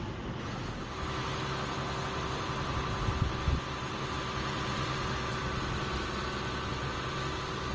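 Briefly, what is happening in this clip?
Ford F750 bucket truck's engine running steadily while the Altec aerial device's hydraulics raise and swing the boom, with a steady whine over the engine.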